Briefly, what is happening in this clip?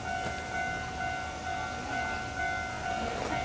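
Japanese level-crossing warning bell ringing, a steady pitched ding repeated at an even rhythm.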